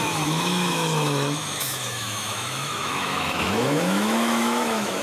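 Off-road competition buggy's engine revving up and down as it crawls over a steep dirt bank, with a sharp rise in revs about three and a half seconds in that falls away again near the end.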